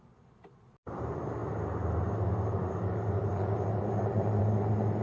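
A steady engine hum, low and even, that starts abruptly about a second in.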